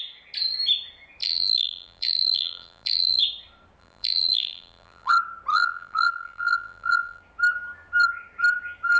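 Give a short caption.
Male white-rumped shama (murai batu) singing.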